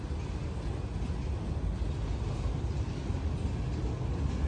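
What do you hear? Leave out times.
Autorack freight cars rolling past: a steady rumble of steel wheels on rail, with a couple of faint clicks.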